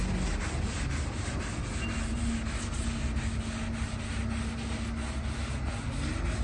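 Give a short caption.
Oil finish being rubbed by hand into the bare underside of a Japanese elm slab: steady rubbing strokes on the wood surface.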